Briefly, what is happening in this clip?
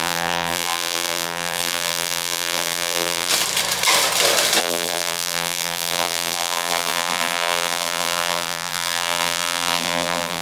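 Excavator-mounted hydraulic brush cutter, its piston-motor-driven blades chopping and splintering brush and saplings in a continuous crackle, over the steady hum of the excavator's engine and hydraulics.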